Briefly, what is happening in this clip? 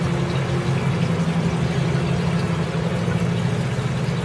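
Water trickling and splashing steadily from a small garden pond waterfall, over a steady low motor drone.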